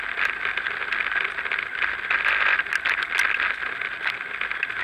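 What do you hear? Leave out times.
Bicycle rolling along a paved path, heard through a bike-mounted action camera: a steady hiss of tyre and road noise with frequent sharp rattles and knocks from bumps.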